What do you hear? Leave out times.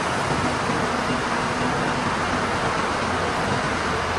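Cotton spinning-mill machinery running: a steady, even machine noise with a faint hum in it and no breaks or changes.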